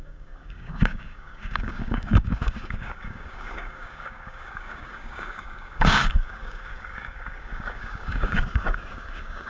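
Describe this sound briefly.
Water sloshing and splashing close to an action camera held at the waterline beside a small motorboat.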